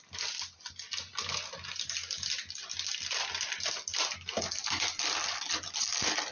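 Dense crinkling and rapid clicking as dry boondi is handled and tipped into a steel pan of hot water.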